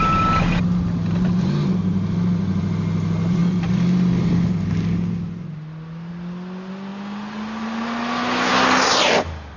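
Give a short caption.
1977 Chrysler Town & Country wagon's 440 V8 running steadily as the car drives by.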